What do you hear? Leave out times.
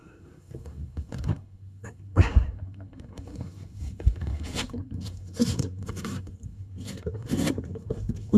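A glass jar of sunflower seeds is opened and a chipmunk digs into them, giving irregular rustling, crunching and clicking of seeds against glass.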